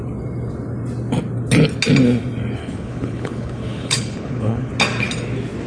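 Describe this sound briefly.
Metal knife and fork clinking and scraping on a ceramic plate while cutting an omelette: a handful of sharp clinks.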